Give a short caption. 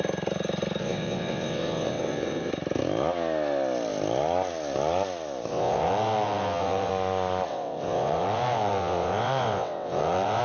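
Large STIHL two-stroke chainsaw ripping a coconut log lengthwise into planks.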